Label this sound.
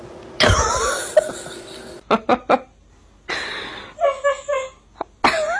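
husky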